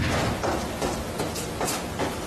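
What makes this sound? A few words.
glue brush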